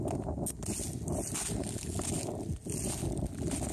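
Footsteps crunching through dry fallen leaves at a walking pace, with continuous rustling and crackling between steps.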